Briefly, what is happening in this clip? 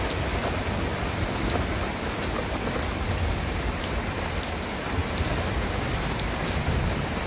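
A sudden heavy rain shower falling steadily, with a dense hiss and many small, sharp ticks of drops striking hard surfaces.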